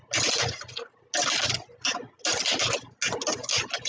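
Sauced fried shrimp being stirred and pushed around in a stainless steel saucepan: a string of short scraping, wet handling noises, roughly two a second, with brief gaps between them.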